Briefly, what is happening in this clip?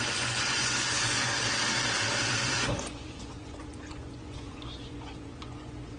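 Kitchen faucet running, its stream falling onto fruit in a bowl held in a stainless steel sink.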